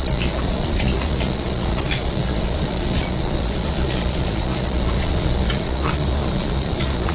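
Insects trilling in one steady high-pitched note, with scattered faint light clicks.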